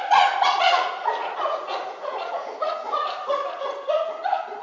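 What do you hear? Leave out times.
Chimpanzees calling.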